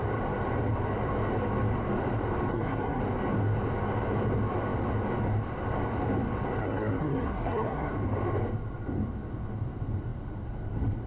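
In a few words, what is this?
train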